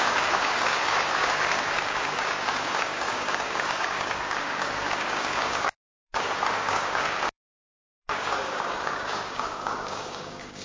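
Audience applauding, with the sound cutting out completely twice for under a second. The applause thins and dies down near the end.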